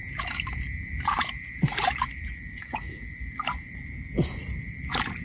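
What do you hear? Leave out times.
A hand digging and groping in a wet mud hole: irregular squelches, sloshes and small clicks and scrapes of mud and clods, some louder than others.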